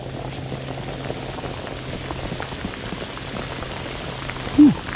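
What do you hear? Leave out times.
Heavy rain falling steadily on lake water and the boat, a constant hiss.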